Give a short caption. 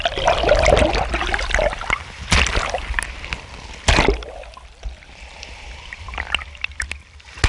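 Sea surf washing over and around a camera at the waterline, taking it under at times.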